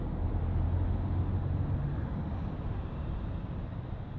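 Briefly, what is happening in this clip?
Street traffic noise: a vehicle engine's low rumble that gradually fades, over a steady outdoor hiss.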